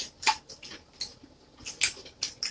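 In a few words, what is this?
eating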